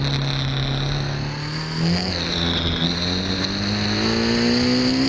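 Onboard sound of a Ducati endurance racing motorcycle's engine at speed, with a high whine over it. The pitch drops just after the start, holds, steps up about two seconds in, then climbs steadily as the bike accelerates.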